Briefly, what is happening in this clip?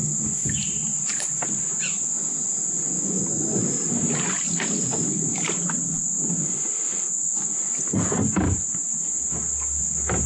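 Steady, high-pitched drone of insects in flooded forest, with a canoe paddle swishing through the water now and then and a couple of sharp knocks late on, the loudest sounds here.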